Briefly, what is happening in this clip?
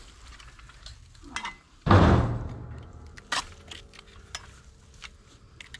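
Tubular metal folding lawn chair frames clattering and clinking as they are handled and pulled apart.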